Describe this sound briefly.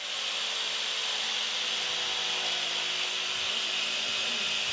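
Corded electric jigsaw cutting through a wooden plank, a steady buzzing whine of the reciprocating blade in the wood.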